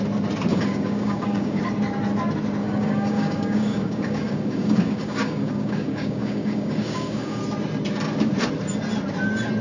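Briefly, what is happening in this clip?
Open-sided vehicle driving along a paved road: a steady engine hum with a few short rattles and knocks from the body.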